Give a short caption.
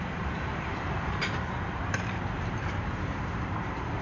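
Steady low rumble of passing road traffic, with a few light clicks of a spoon and fork against a plate.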